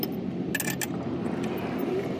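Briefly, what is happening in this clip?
Light metallic clinks of tools and hardware being handled.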